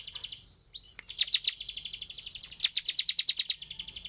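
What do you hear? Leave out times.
Bar-winged prinia (ciblek) singing its fast rattling 'ngebren' trill.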